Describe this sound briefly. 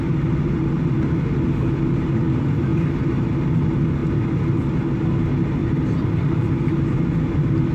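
Steady cabin drone inside a Boeing 737-800 on the ground before takeoff.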